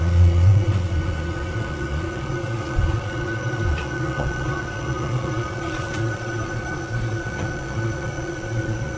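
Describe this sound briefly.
A steady hum of a few held tones, with a faint low rumble and a few light clicks.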